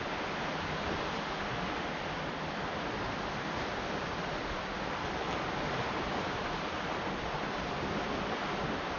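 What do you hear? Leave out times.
Lake Superior waves washing against a rocky shoreline in a steady surf wash that swells and eases gently, with wind blowing.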